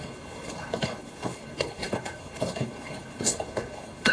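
A spoon stirring a dry powder mix in a glass mixing bowl: faint, scattered scrapes and ticks, with a short ringing clink near the end as the spoon strikes the glass.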